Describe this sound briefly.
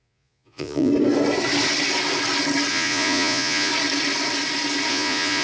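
Crane Santon toilet flushing through its flushometer valve.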